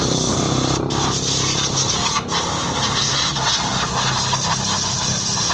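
Hose-fed canister spray gun hissing steadily as it sprays the motorcycle's engine and chain, cut off briefly twice, about one and two and a half seconds in.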